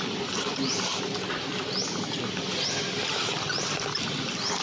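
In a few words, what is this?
monkey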